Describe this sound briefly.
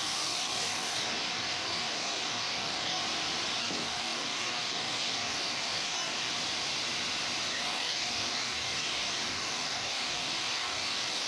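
Large band sawmill running and sawing timber on its rail-mounted log carriage: a steady, loud noise from the saw and its machinery.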